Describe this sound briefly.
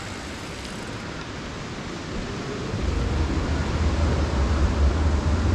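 Mountain bike rolling over a gravel trail: tyre crunch with wind buffeting the chin-mounted camera's microphone.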